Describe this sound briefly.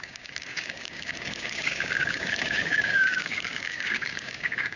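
Sliding downhill over fresh snow.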